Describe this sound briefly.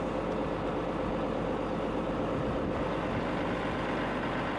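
Volvo crane truck's diesel engine idling steadily, a constant low hum.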